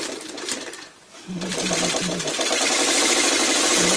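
Electric sewing machine stitching a seam through quilt fabric pieces: it starts about one and a half seconds in and runs steadily with an even, rapid stitch rhythm.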